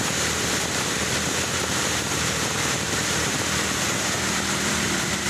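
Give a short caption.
Hadimba thresher running steadily while threshing a harvested crop.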